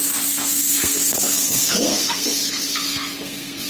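Rubbing against a whiteboard's surface, with two light taps just after a second in, over a steady low hum.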